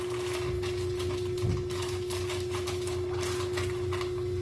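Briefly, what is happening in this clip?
Sugar being poured from a plastic bag into a pan on a gas burner: a scatter of small crackles and rustles.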